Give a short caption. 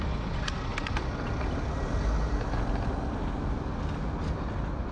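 Steady low wind and road noise from riding a bicycle through city traffic.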